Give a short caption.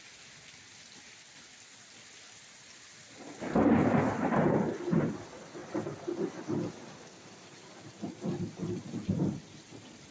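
Heavy rain falling steadily on brick pavement and a street.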